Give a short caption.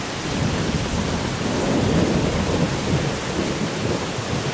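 Thunderstorm: steady rain hissing throughout while rolling thunder rumbles low and long, swelling and fading several times over.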